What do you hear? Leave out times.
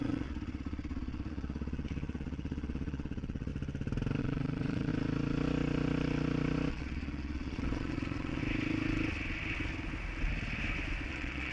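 Dirt bike engine heard from the rider's helmet camera while riding a trail, its pitch stepping up and down as the rider works the throttle and gears.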